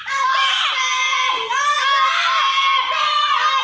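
A group of children shouting and screaming excitedly, several high voices overlapping without a break.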